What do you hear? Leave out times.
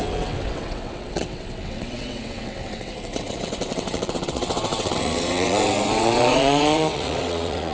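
Yamaha F1ZR's two-stroke single-cylinder engine heard from the rider's seat, revving up and easing off repeatedly as the bike is ridden.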